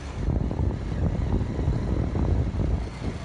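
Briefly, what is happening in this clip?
Motorcycle engine running at road speed with wind buffeting the microphone.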